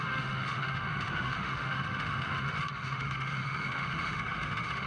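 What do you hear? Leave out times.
A motor vehicle's engine running at a steady speed, holding one even hum throughout, with wind rush across the microphone.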